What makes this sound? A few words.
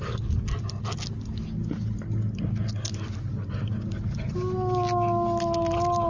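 dog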